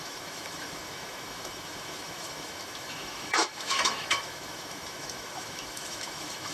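One sharp metallic clink about three seconds in, then a second of lighter clinks and rattles, from steel bowls and a blade as raw meat is cut and sorted; otherwise a faint steady hiss with a few small ticks.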